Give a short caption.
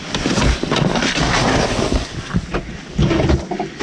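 Irregular footsteps, knocks and rustling of someone moving about on a debris-strewn wooden floor.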